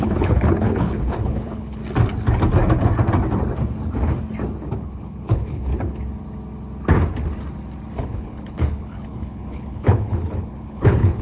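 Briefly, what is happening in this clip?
Rear-loader garbage truck running with a steady hum while plastic wheeled carts are tipped into its hopper, banging and clattering against the loader edge as trash drops in, again and again.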